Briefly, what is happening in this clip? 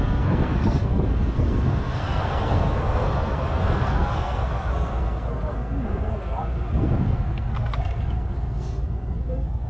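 Wind rumbling on the microphone, with indistinct voices of people nearby.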